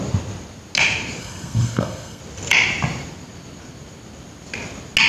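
Knife knocking on a small wooden board while chopping a piece of kencur (aromatic ginger root): a few sharp knocks a second or two apart, with a quick pair near the end, and softer thuds between.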